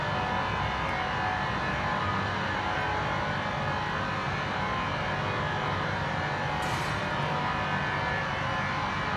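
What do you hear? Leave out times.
Vacuum emulsifier mixer's electric motors running steadily with a constant hum.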